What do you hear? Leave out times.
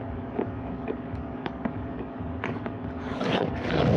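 Printer packaging being handled while the box is opened.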